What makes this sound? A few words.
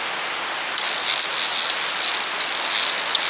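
fishing reel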